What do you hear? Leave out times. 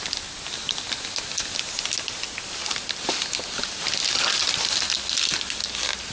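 Rustling and crinkling close to the microphone.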